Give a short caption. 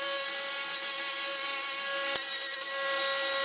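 Abrasive cut-off saw running with a steady high whine while its disc grinds through a steel wire mesh grate, with a hiss of grinding.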